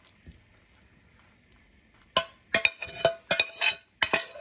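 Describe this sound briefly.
A metal spoon clinking and scraping against metal pans as curry masala is spooned out of a pan onto rice in a pot. The sharp clinks come in two clusters.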